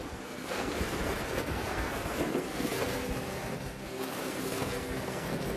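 Plastic sliding mat running down an ice slide carved in glacier ice: a steady scraping hiss of the mat on the ice that starts just after the beginning.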